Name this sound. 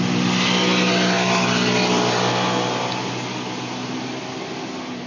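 engine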